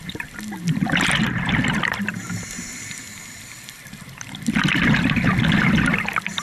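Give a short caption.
Scuba diver breathing through a regulator.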